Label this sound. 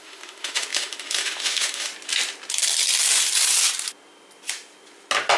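plastic bag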